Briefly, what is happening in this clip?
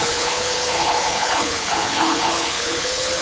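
Cordless drill spinning a wire wheel against the natural edges of a manzanita bowl: a steady motor whine over a harsh brushing hiss from the wire bristles.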